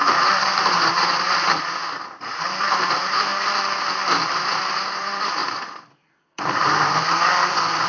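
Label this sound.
blender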